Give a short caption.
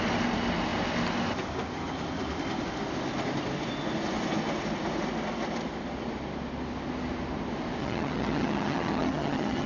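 Renault Agora city buses, standard and articulated, driving past one after another, their diesel engines running and rising and falling in pitch as they pull away, over street traffic. The sound changes abruptly several times.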